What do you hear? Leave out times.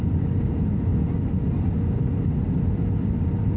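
Steady cabin roar of an Airbus A319 on approach, from its twin engines and the airflow over the fuselage, with a steady hum throughout.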